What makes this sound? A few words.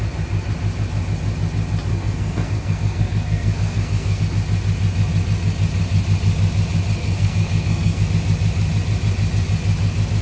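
truck engine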